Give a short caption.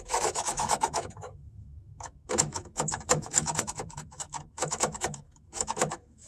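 Ice being scraped and cleaned out of an automatic chicken coop door's track, which is iced up and keeping the door from working.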